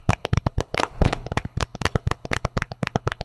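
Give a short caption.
Body percussion: rapid, dense hand claps, with a few heavier, louder hits mixed in that fit foot stomps.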